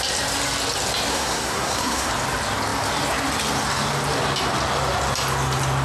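Wontons deep-frying in a wok of hot oil: a steady sizzle and hiss with light crackling, and a few sharp ticks, the loudest about five seconds in.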